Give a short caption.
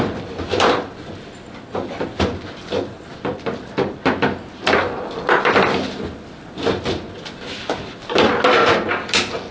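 Table football being played: irregular sharp clacks and knocks of the ball struck by the rods' figures and rebounding around the table.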